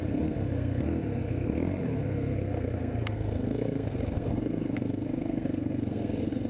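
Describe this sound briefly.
Dirt bike engine running under way.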